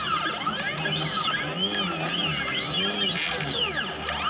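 Stepper motors of a CNC 2418 laser engraver whining, their pitch rising and falling in quick arcs as the head traces curved lines. There is a short click about three and a half seconds in.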